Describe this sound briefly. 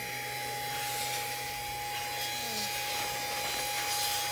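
Brigii cordless handheld vacuum running steadily with a constant high whine.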